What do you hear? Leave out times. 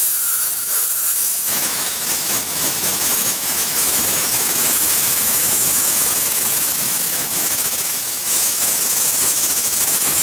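Angle grinder with an abrasive disc grinding a metal mug handle.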